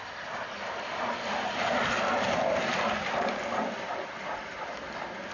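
Time-trial bicycle with a rear disc wheel passing close at speed: a rushing whir of tyres and disc wheel that swells to a peak about two to three seconds in, then fades as it goes by.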